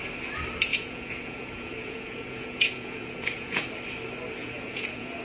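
A few faint, sharp metallic clicks and clinks from handling the hamper's steel frame, bolts and cordless drill. The drill motor does not run.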